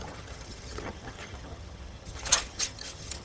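Papers handled on a desk: a few soft rustles and clicks, the loudest about two and a half seconds in.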